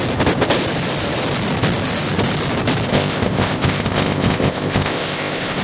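Mascletà pyrotechnic barrage: loud, densely packed firecracker explosions going off so fast they merge into one continuous crackling din, with sharper bangs standing out here and there.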